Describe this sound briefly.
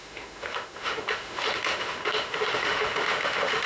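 Sentro circular knitting machine being cranked by hand: a dense, quick run of plastic clicking and rattling as the needle ring turns and the needles knit the yarn.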